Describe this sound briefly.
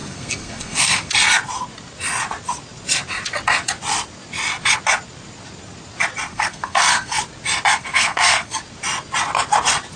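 Black marker pen drawing lines on paper, a faint scratching in many short, irregular strokes.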